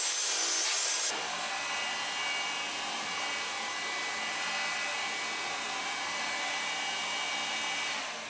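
A handheld power saw cutting the rough edge of a fibreglass moulding stops abruptly about a second in. A heat gun then runs steadily with a faint whine, heating the fibreglass to soften it for reshaping. Near the end its sound dies away with a click.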